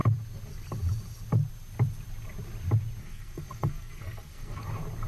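Sea water slapping against the hull of a plastic fishing kayak in a chop: a series of irregular sharp knocks, one or two a second, over a steady low rumble.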